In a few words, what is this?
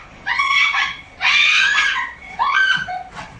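dog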